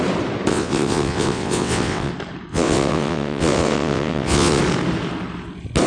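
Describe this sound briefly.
Fireworks going off overhead in quick succession.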